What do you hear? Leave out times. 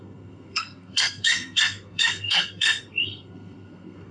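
Cockatiel chirping.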